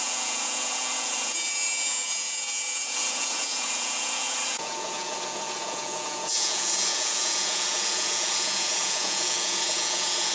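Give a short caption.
Three woodworking machines, one after another. First a jointer's motor runs with a steady whine while a board edge is fed over the cutter.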